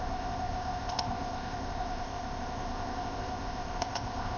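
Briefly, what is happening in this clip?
Scattered single clicks of a computer mouse and keys, about a dozen spread irregularly, over a low steady hum.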